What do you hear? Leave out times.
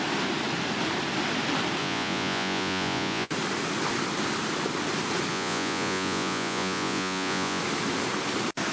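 Muddy floodwater pouring over a small stepped weir: a steady, loud rushing of falling water.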